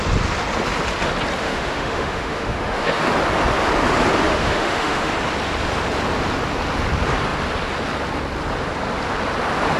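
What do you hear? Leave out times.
Sea waves washing and breaking against a rocky shore ledge.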